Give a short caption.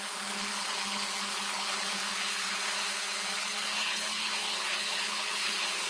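Camera drone's propellers and motors running in flight: a steady, high-pitched whine with a hiss.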